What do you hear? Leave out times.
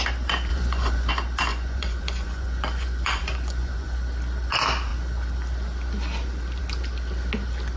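A wooden spatula knocking and scraping against a bowl and a wok as marinade is poured out into the pork, with liquid pouring. There is a scattered series of sharp knocks.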